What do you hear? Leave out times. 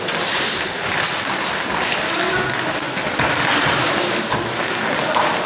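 Steel swords and bucklers clashing in a sword-and-buckler bout: scattered clicks and knocks of blade on blade and blade on buckler.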